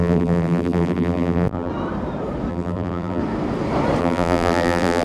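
Galactica, a B&M flying roller coaster, its train rushing along the steel track overhead with a loud steady rumble. The sound cuts off abruptly about one and a half seconds in, and the rush builds again near the end as a train swoops past.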